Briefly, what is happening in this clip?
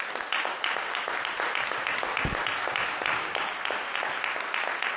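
Audience applauding, a dense run of clapping with a few sharp claps close to the microphone standing out.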